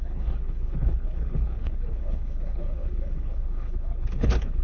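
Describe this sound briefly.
Steady low rumble of a moving car's engine and road noise, heard from inside the cabin, with faint voices underneath.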